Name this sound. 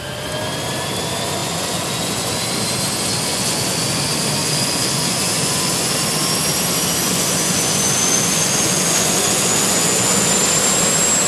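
engine whine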